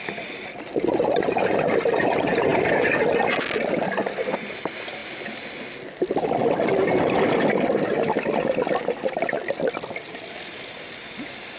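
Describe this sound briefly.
Scuba diver breathing through a regulator underwater: each inhale is a high hiss, each exhale a louder burst of rushing bubbles, about five breaths in a slow, even cycle.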